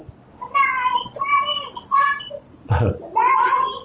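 A small child's high-pitched voice, faint and off-microphone, making several short squeaky utterances. A single knock sounds about three seconds in.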